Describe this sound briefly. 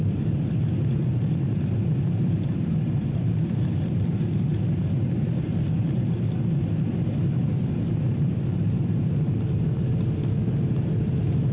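Steady low rumble of jet engines and rushing air heard inside an airliner cabin, climbing shortly after take-off.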